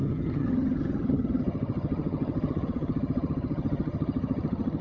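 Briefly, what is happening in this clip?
Dual-sport motorcycle engine running while the bike is ridden slowly, its pitch rising and falling gently with the throttle.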